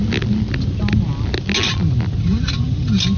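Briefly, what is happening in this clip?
Ram pickup truck driving on a gravel road, heard from inside the cab: a steady low rumble of engine and tyres, with many scattered clicks and knocks from stones and cab rattles and a few brief hissy patches.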